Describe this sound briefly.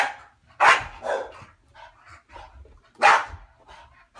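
Small white dog barking over and over.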